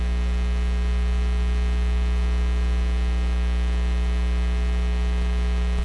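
Steady electrical mains hum with a stack of overtones from the sound system, while the speech feed has dropped out. A single brief click comes near the end.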